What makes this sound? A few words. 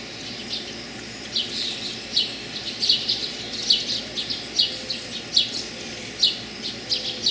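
songbird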